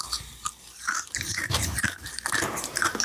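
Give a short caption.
Close-miked eating of TokTok jelly: wet chewing and biting with many irregular crackly crunches from the ice-like granules in the jelly, which crunch like shaved ice.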